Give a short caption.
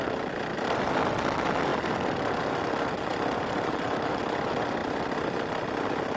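Two-stroke Husqvarna chainsaw engine, converted to drive a giant-scale radio-control model plane, running steadily with its propeller as the plane taxis. It is heard close up from a camera mounted on the plane.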